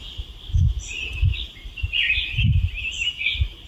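Birds chirping and twittering without a break. Four short low bumps of microphone noise are louder than the birdsong.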